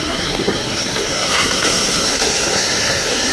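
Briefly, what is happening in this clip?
Palm-nut soup boiling hard in a clay pot over a gas burner: a steady bubbling hiss with occasional sharp pops.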